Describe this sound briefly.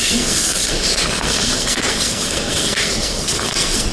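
A sheet of paper being folded by hand on a cutting mat: faint rustling and scraping as it is handled and creased, with a few soft clicks.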